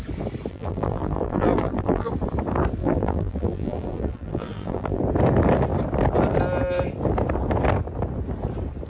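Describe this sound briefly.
Strong wind buffeting the microphone, a dense low rumble that swells and drops.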